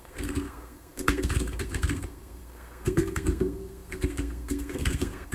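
Computer keyboard typing, in quick runs of keystrokes with short pauses between them.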